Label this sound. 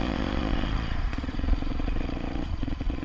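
engine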